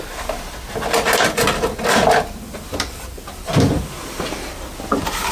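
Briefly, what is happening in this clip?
Hands working a leather saw sheath and a pax saw on a cutting mat: scattered taps, clicks and light knocks.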